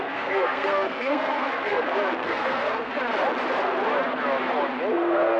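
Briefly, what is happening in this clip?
CB radio receiver playing a crowded channel: several distant stations talking over one another, garbled and hard to make out, with steady carrier tones mixed in. The strong, shifting signals push the signal meter up to about S9.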